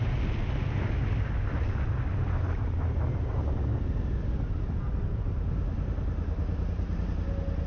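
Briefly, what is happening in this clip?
Suzuki V-Strom motorcycle slowing down.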